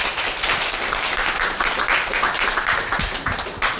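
Audience applauding: a steady patter of many hand claps, with a few louder single claps through it.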